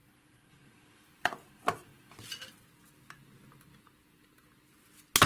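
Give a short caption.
Small brass and steel parts of a coaxial connector assembly clinking and knocking as they are handled.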